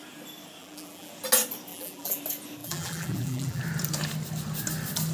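A knife clacks sharply once about one and a half seconds in, with a few lighter taps, while raw chicken is cut. From about three seconds in, hands squelch raw chicken pieces through a runny egg marinade in a steel bowl, with clinks against the bowl over a steady low hum.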